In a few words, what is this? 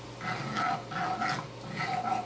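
stirring utensil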